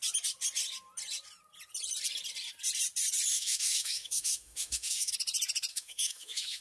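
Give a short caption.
A flock of budgerigars chattering.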